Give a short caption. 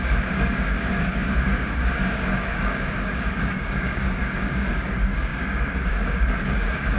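Triumph Tiger 955i's three-cylinder engine running steadily at road speed on gravel, with a heavy low rumble of wind and tyre noise on the microphone.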